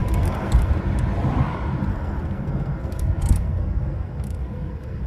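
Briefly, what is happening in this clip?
Road and engine noise heard from inside a moving car's cabin: a steady low rumble of tyres and engine.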